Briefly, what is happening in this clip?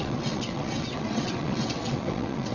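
Metal spatula clinking and scraping against a karahi wok while the mutton karahi is stirred.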